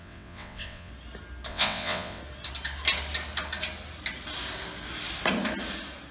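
Irregular metallic clicks and clinks of a ring spanner working the bolts of a steel sawmill beam-to-post bracket, with a heavier clunk about five and a half seconds in.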